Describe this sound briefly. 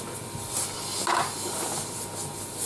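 A painted figure bust being handled and set down on a cutting mat.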